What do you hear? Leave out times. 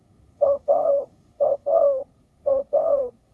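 Spotted doves cooing in short, clipped notes repeated in quick runs of two to four, with brief pauses between runs. This is the aggressive cooing of a decoy dove and a wild dove squaring off in a territorial fight.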